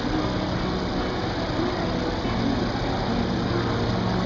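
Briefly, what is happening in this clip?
Steady hum and hiss of a large station concourse, heard while riding a moving walkway.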